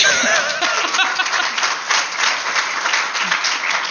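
Audience applauding: dense clapping from many hands that starts right away and slowly eases off.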